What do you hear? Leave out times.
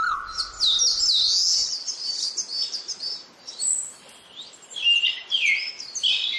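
Several birds chirping and singing.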